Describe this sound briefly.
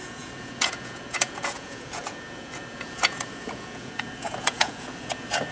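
Light metallic clicks and clinks at irregular intervals as a clutch friction plate is turned and seated by hand in a Rivera Primo clutch basket, its tabs tapping against the basket slots while their fit is checked. A steady low hum runs underneath.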